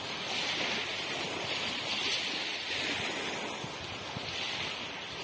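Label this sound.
waves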